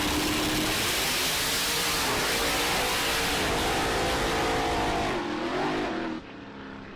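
Drag-racing engines running hard at full throttle under a wide hiss. The engine pitch rises and falls as the vehicles accelerate and shift. The sound dips about six seconds in, then cuts back in loud.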